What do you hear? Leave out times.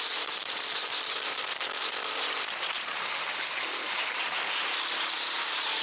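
Rental go-kart's small engine running hard, heard from the driver's seat under heavy crackling wind noise on the microphone.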